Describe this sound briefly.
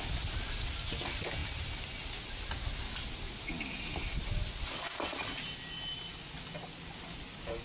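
A long bamboo culm is dragged and pushed out through a dense bamboo clump, giving scattered knocks and cracks of bamboo against bamboo.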